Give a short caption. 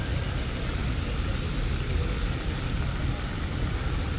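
Steady rush of a plaza fountain's spraying ground jets over a continuous low rumble of city traffic.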